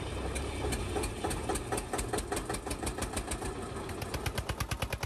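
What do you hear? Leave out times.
Tractor diesel engine running with an even, fast chugging beat.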